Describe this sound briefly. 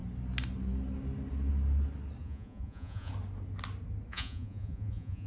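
Makruk (Thai chess) pieces clicking as they are picked up and set down on the board.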